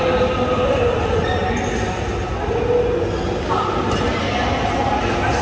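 Indoor sports-hall ambience: people talking in the background over a steady low hum, with one sharp smack near the end.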